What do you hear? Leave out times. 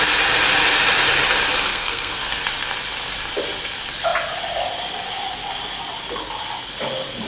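Rice frying lightly in a saucepan, stirred with a silicone spatula scraping the pan.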